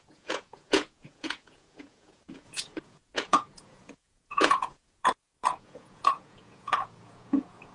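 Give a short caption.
Crunchy chalk being bitten and chewed close to the microphone.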